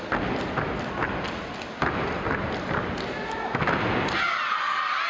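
Step team stomping and clapping in unison on a gym floor, a run of sharp strikes in quick rhythm. About four seconds in, high voices shout over the stepping.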